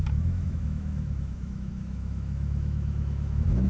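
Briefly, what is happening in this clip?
Mk2 Volkswagen Golf GTS engine idling.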